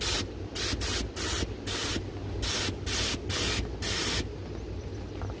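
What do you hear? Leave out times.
Gravity-feed paint spray gun on an air hose, triggered in short bursts.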